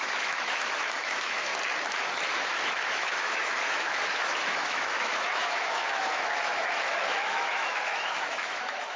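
A large audience applauding, dense, steady clapping, with a few voices calling out over it in the second half; it fades out at the very end.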